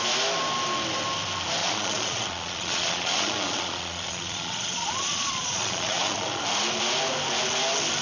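Engines of several demolition derby pickup trucks revving up and down over one another as they drive and ram in the arena, loud and distorted.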